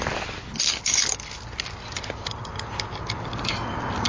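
Steel chain clinking and rattling as an old-style chain wire strainer is levered along it link by link, tensioning a fence wire. A louder cluster of metallic clanks comes about half a second in, then lighter clicks.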